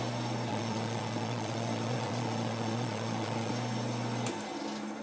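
Late-1960s Delta Rockwell 15-017 drill press switched on with a click and running with a steady motor hum, its motor shaft bearings freshly oiled to cure a squeak. Near the end it is switched off, the hum stops and the machine coasts down, fading away.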